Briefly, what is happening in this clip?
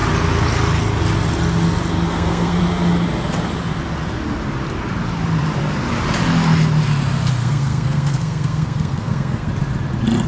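City street traffic: cars running past one after another, their engine hum swelling and fading with each pass.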